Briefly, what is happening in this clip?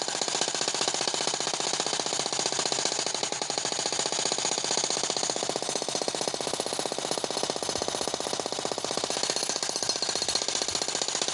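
Corded electric demolition breaker hammer (jackhammer) pounding into rock with a fast, continuous hammering.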